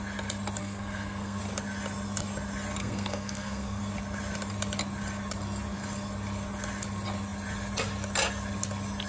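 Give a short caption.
Electric drum sample coffee roaster running with a steady motor-and-fan hum, the beans tumbling in the rotating drum with a rhythmic swish, and a few scattered sharp clicks. The beans are in their development time after first crack.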